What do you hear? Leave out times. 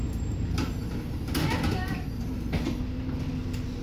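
Interior of a Volvo B290R city bus on the move: a steady engine drone and road rumble.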